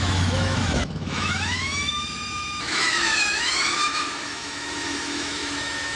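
A wailing, siren-like tone that glides up and holds, then dips and rises again about three seconds in. A low steady hum sounds for about the first second.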